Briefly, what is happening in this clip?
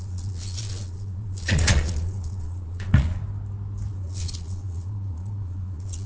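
Chickens moving about in their coop.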